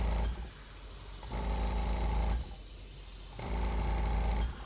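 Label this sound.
airbrush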